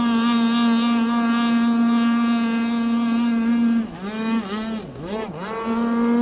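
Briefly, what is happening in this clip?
Radio-controlled F1 racing catamaran model running flat out on the water, its motor giving a steady high-pitched whine.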